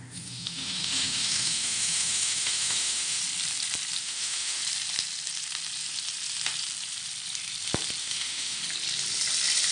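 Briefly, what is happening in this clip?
Hot oil sizzling steadily as masala-stuffed tinda halves fry in a pan.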